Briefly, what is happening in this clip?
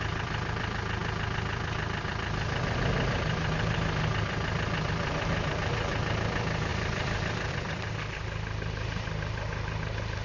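Off-road 4x4's engine running steadily at low revs as it crawls through a boggy, rutted trail.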